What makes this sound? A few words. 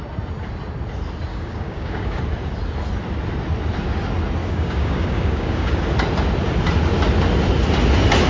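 subway train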